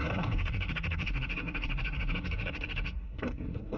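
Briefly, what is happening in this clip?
Hand file rasping across a san mai steel knife blade clamped in a vise.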